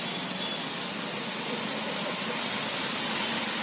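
Steady hiss of tyres splashing through water on a flooded road, with vehicle traffic noise.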